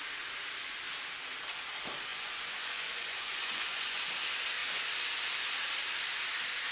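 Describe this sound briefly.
Model freight train running on the layout's track.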